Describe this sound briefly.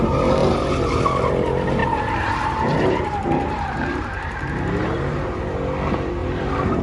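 Car tires squealing in a sustained skid while the engine runs hard, the squeal wavering up and down in pitch.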